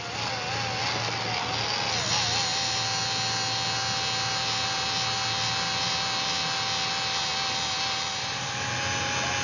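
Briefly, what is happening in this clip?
Electric grinder with a buffing wheel running against a chrome hydraulic cylinder rod, polishing it: a steady motor whine over a rubbing hiss.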